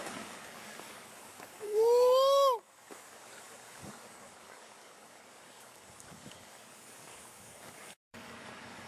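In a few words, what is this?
truck tyres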